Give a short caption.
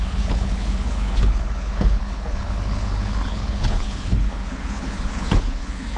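A steady low mechanical hum, with a few sharp knocks and clicks.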